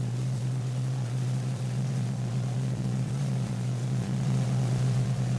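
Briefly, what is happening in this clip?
Outboard motor of a motor launch running steadily at cruising speed, its pitch shifting slightly a few times, over a steady hiss of water and wind.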